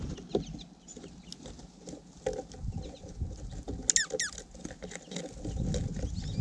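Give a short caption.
Small finches pecking and scrabbling in seed on a feeder tray right at the microphone, a steady patter of clicks and scratches.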